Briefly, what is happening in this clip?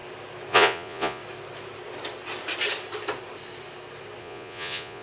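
Handling sounds of packing a cake into a white cardboard cake box.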